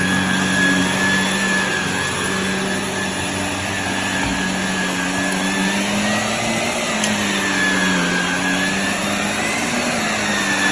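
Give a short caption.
Shark NV380 Navigator corded upright vacuum running on carpet.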